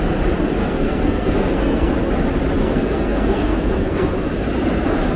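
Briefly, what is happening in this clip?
New York City subway train moving through the station.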